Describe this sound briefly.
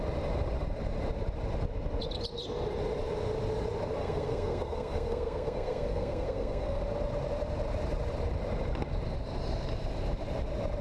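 Electric go-kart running at speed, its motor whine heard from a camera mounted on the kart over heavy rumble.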